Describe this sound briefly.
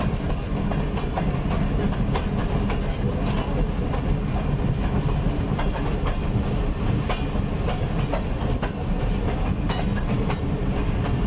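Passenger coaches of the Pakistan Railways Jaffar Express running on the track, heard from aboard: a steady loud rumble of wheels on rails with scattered clicks and clatter from the rail joints.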